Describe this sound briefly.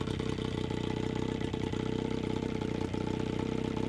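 1978 Johnson 9.9 two-cylinder two-stroke outboard idling steadily while it warms up.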